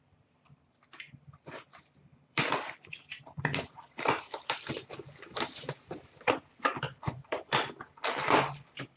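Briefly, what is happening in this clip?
An SP Authentic hockey card box being torn open by hand and its card packs ripped and handled.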